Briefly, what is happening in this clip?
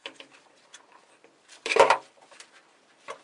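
Upholstery fabric rustling as it is pulled and stretched over a wooden frame, with sharp clicks at irregular intervals from a pneumatic staple gun driving staples into the wood.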